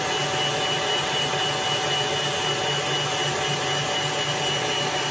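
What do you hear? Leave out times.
Electric stand mixer with a wire whisk running fast, whipping egg whites from liquid to stiff foam.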